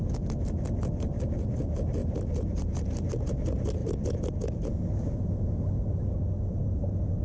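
A fillet knife cutting a whole baitfish into bait chunks, making a fast run of crisp clicks, about eight a second, that stops about five seconds in. A steady low rumble of wind on the microphone runs under it.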